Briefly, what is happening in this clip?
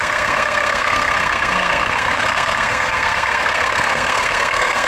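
MTZ-80 tractor's four-cylinder diesel engine running during front-loader work.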